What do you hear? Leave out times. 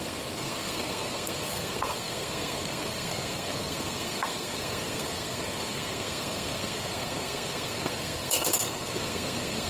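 Occasional light clinks and taps of metal camp cookware and utensils over a steady hiss.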